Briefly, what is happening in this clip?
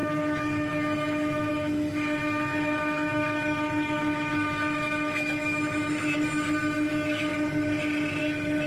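Four-spindle 4-axis CNC router carving wooden balusters: the spindles run with a steady whine over the rough noise of the bits cutting the turning wood.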